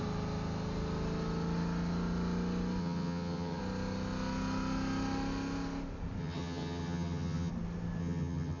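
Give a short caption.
Engine of a stripped, roll-caged track car revving hard, its pitch climbing and falling again and again as the throttle opens and closes through the corners, heard from inside the cabin.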